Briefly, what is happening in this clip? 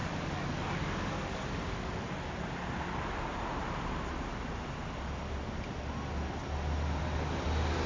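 City street traffic: a steady wash of motor vehicle noise with a low engine rumble, and a few vehicles passing closer.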